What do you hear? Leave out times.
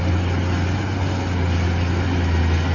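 Diesel engine of a Caterpillar 390D hydraulic excavator running steadily as a low, even drone.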